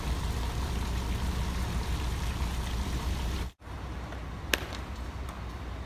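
Small fountain splashing steadily, over a low rumble. It cuts off abruptly about three and a half seconds in to quieter indoor room tone, with a sharp shoe tap on stone steps about a second later and a few fainter taps after it.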